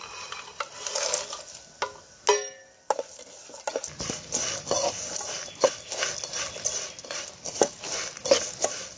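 Whole spices (dried red chillies, cinnamon, coriander seeds) rattling into a hot aluminium kadai and being stirred with a metal slotted spoon to roast them, with repeated scraping clinks of the spoon on the pan. A single ringing metal clang comes about two seconds in.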